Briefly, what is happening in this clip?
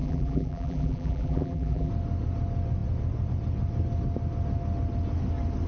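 Ferry engine running with a steady low drone and a faint steady whine above it, mixed with the rushing noise of the wake along the hull and wind on the deck.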